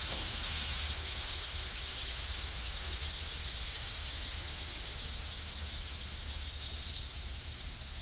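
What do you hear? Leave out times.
A steady, high hiss with a low rumble underneath, slowly fading over the whole stretch.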